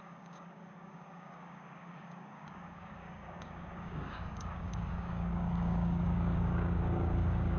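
A motor engine drawing near: a steady low hum that grows much louder from about two and a half seconds in, then holds.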